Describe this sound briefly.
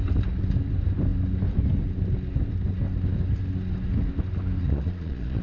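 Wind buffeting the microphone of a camera on a moving cargo bike, a steady low rumble that never lets up. A steady low hum runs underneath.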